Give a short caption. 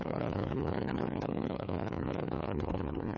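Wind rushing over the microphone of a camera on a bicycle descending fast.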